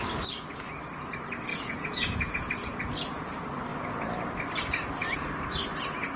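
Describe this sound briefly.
Garden birds chirping: many short, high calls, with several quick rattling runs of calls.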